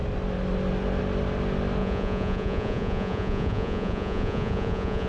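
2016 Kawasaki Ninja 650's parallel-twin engine running at a steady cruise, its pitch holding even, with wind noise rushing over the rider's helmet.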